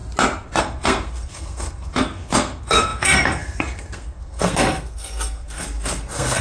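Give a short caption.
Quick run of sharp metal knocks and clinks as a screwdriver and pry bar are worked under a metal edge strip on a wicker pram body.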